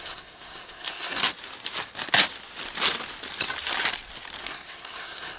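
Paper crinkling and rustling in irregular bursts as it is crumpled and torn by hands taped together at the wrists, the loudest crackle about two and a half seconds in.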